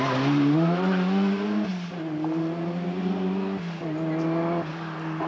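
Rally car engine pulling hard under full throttle, its pitch climbing in each gear and dropping sharply at two upshifts about two seconds apart.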